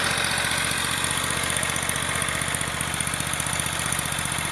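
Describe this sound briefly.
Wood-Mizer portable band sawmill's gas engine running steadily.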